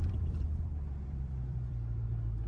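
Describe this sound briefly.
Straight-piped 5.7-litre HEMI V8 of a 2021 Dodge Durango R/T cruising, a steady low exhaust drone heard from inside the cabin.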